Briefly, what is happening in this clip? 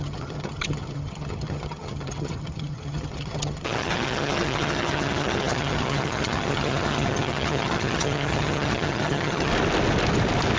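Thunderstorm.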